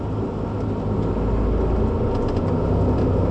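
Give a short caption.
Mercedes-Benz Citaro C2 G articulated city bus's diesel engine running under way.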